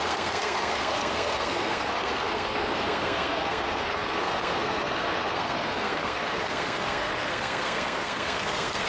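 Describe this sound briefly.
Mine-train roller coaster cars rolling steadily along the track through a tunnel.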